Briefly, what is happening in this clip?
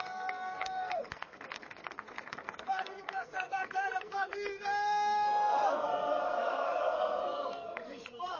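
Crowd cheering and clapping.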